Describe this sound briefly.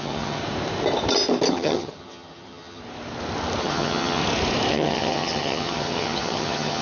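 A few metal hand-tool clinks and clicks.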